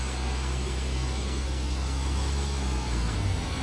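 Steady low rumble of a motor vehicle's engine running nearby, its pitch shifting slightly about three seconds in.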